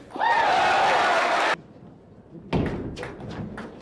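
Spectators cheering and shouting after a table-tennis point for about a second, cut off sharply. Then, after a short lull, a rally begins: a string of sharp clicks as the ball strikes bats and table.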